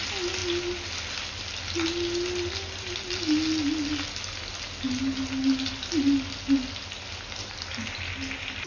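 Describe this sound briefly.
Marinated boneless chicken pieces shallow-frying in hot oil in a nonstick pan, sizzling steadily.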